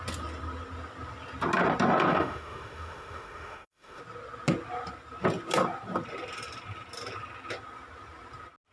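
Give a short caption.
Kitchenware being set down and moved on a wooden cabinet shelf: knocks and clatter of metal pans, a mesh strainer and a plastic-and-wire pot-lid rack against the wood, in about five separate bursts.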